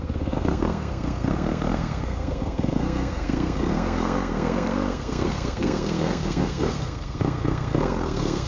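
Yamaha YZ250F four-stroke single-cylinder dirt bike engine running at low speed, its revs rising and falling with short throttle blips as the bike bumps over gravel ballast and across railway rails.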